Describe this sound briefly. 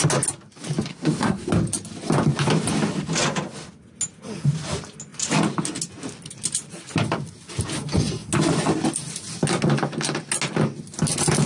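Ratchet tie-down strap being hooked to a car's rear axle and cranked tight: metal hooks and the ratchet buckle clatter and click irregularly.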